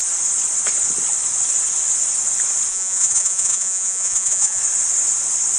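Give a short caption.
Steady, high-pitched insect chorus droning without a break.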